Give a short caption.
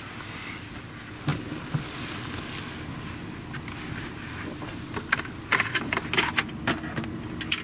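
Steady low hum of a car cabin with scattered clicks and rustles as a cat moves about the seats and a plastic pet carrier.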